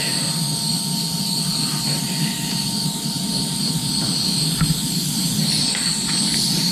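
Small handheld propane torch burning with a steady, faint hiss as its flame heats plastic, with a small click about four and a half seconds in.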